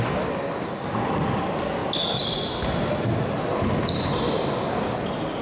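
A handball rally: the ball is struck by hand and smacks off the walls and wooden floor several times. Sneakers squeak sharply on the court floor twice, about two and three and a half seconds in, as the players chase and dive for the ball.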